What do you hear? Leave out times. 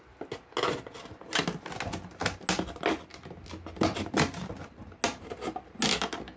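Thin plastic drink bottle being cut around with a scalpel: a steady run of irregular sharp clicks and crackles as the blade works through the plastic and the bottle is gripped and turned.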